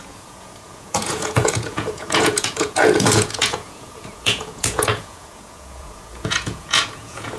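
Plastic K'nex pieces clicking and rattling as they are handled and the flexible rods are fitted to connectors: a run of rapid clicks from about one to four seconds in, then a few sharp single clicks.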